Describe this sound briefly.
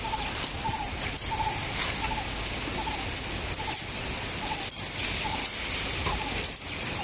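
Metal chain on a working elephant clinking and jangling in short irregular bursts as the elephant moves.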